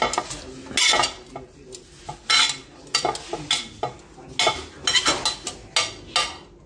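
Metal tongs scraping and clicking against a ceramic plate in a quick, irregular run of sharp scrapes as chopped smoked turkey is pushed off the plate.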